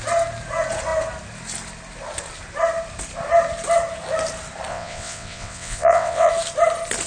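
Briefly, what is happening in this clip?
A dog barking over and over, in quick runs of several high-pitched barks separated by short pauses.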